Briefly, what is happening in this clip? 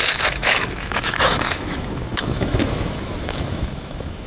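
Dry grass tinder rustling and crackling as it is stuffed into a pile of dried dung fuel cakes and set alight.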